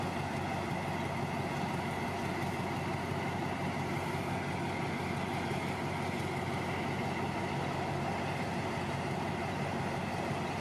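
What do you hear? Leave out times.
Alsthom diesel-electric locomotive idling steadily while standing at the platform: a constant low engine drone with several steady hum tones that does not change.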